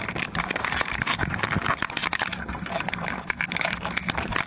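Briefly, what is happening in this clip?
Dense underwater crackling and clicking heard through a GoPro's waterproof housing, as a heap of Dungeness crabs crawls and scrapes over one another and the wire crab pot.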